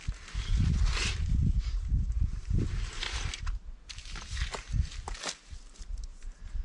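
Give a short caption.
Footsteps crunching and scuffing on a dry, gravelly dirt trail, uneven and irregular, with low thuds. Later come the rustle and bumps of a backpack being set down on rocks.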